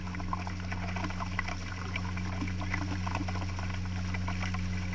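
Boat under way: water rushing and splashing against the aluminium hull, with many small crackling splashes over a steady low engine hum.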